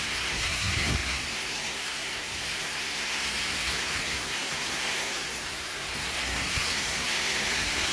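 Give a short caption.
Heavy tropical downpour in a windstorm: rain pouring down in a dense, steady hiss.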